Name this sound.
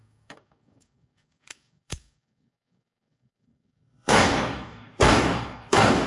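pistol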